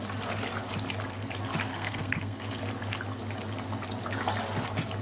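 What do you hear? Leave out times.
Chicken pieces cooking in spiced curry sauce in a pot, a faint sizzle and bubble, with scattered clicks and scrapes of a spoon against the pot.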